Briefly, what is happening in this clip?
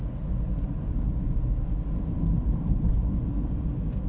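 A car's engine and tyre road noise heard from inside the cabin while driving along an open road: a steady low rumble with a few faint clicks.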